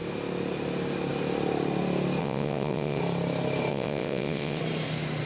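A motor vehicle's engine running in the background, its pitch rising a little and then easing off.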